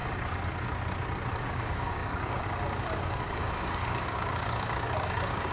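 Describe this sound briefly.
KiHa 54 diesel railcar idling at a standstill.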